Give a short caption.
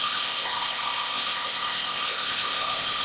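Sawmill band saw running and ripping small sengon (albizia) timber into boards: a loud, steady hiss with a constant whine, holding an even level throughout.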